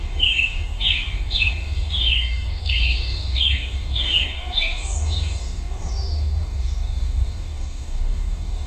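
A songbird singing a run of short downward-slurred notes, about two a second, breaking off a little past the middle and starting again near the end, over a steady low rumble.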